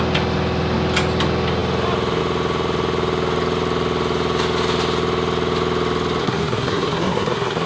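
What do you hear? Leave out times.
Munitions lift truck's engine running steadily while it raises a weapon to the aircraft's wing pylon, its pitch shifting in steps a few times.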